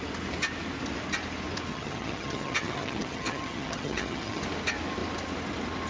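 A slow-running Gardner diesel engine, a steady low hum with a sharp regular tick about every two-thirds of a second.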